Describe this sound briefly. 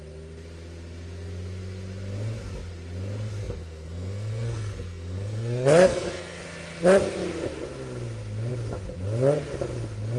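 Holden Commodore VX's 3.8-litre Ecotec V6 through Pacemaker headers and a 2.5-inch high-flow sports exhaust, idling steadily.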